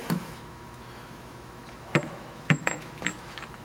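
Steel taper tool holders and a drill chuck knocking and clinking against each other as they are handled and fitted together. There are a handful of sharp metal clicks, the loudest about two seconds in and again a little later.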